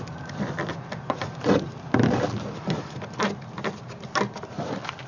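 Handling a metal can of paint stripper: a string of short clicks and scrapes as the plastic childproof cap is pushed, twisted and rattled without coming off.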